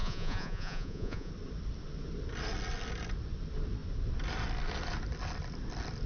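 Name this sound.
fishing reel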